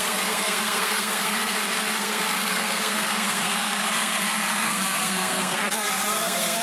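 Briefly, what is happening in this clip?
Several motocross bikes racing at once, their engines revving up and down with overlapping, wavering pitches.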